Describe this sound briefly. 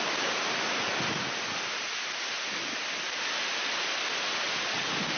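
Waterfall cascading over stepped rock ledges, a steady rush of falling, splashing water close to the microphone.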